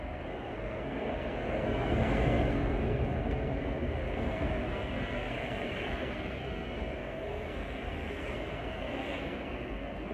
Guandu Bridge, New Taipei City - Bridge
The Bridge
Zoom H4n+Contact Mic